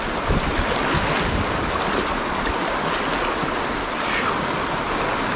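River water rushing through a shallow rapid and splashing around the bow of a small boat running it, a steady rushing noise with wind buffeting the microphone in low thumps.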